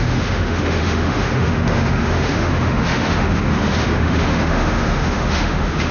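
Plastic-gloved hands kneading a dough of crushed Marie biscuits and milk in a plastic tub, making soft irregular rustling and squishing, over a steady background hum and hiss.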